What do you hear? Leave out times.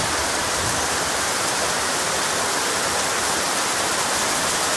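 Heavy monsoon rain pouring down steadily, a dense even hiss on trees and roofs.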